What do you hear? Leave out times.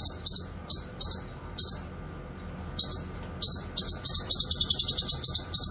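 Cucak kinoy (blue-masked leafbird) singing vigorously: fast trains of short, very high chirps broken by brief pauses, over a faint steady hum.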